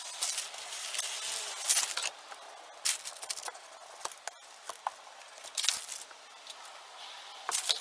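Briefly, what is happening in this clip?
Small hand roller pressed and rolled over parchment paper along birch veneer edge banding that has just been ironed on, with the paper rustling.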